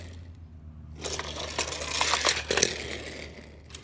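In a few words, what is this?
toy train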